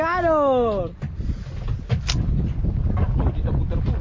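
A man's long drawn-out call without words, held and then falling in pitch, ending about a second in, over wind buffeting the microphone on an open boat. A short sharp hiss cuts through about two seconds in.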